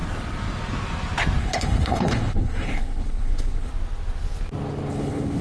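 Clicks and a sharp thump of a car door being worked, the thump about two seconds in, followed by rustling handling noise. A steady low hum sets in about four and a half seconds in.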